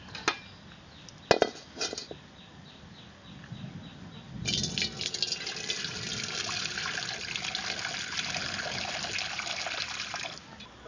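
Water poured in a steady stream into an empty aluminium wok, splashing against the metal and churning in the pan for about six seconds before stopping abruptly. A few sharp clicks come before it in the first two seconds.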